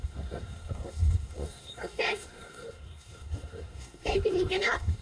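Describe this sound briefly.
Kunekune pigs grunting on and off, with a young girl's high voice chattering between them.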